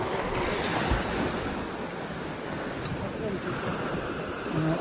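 Sea waves washing on a rocky shore, with wind buffeting the microphone.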